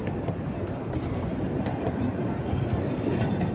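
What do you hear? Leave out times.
Passenger carriages of a 10¼-inch-gauge miniature railway train rolling past close by: a steady rumble of wheels on rail, with scattered faint clicks.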